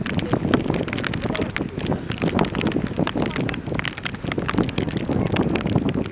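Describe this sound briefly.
Mostly people talking close to the microphone, with outdoor background noise.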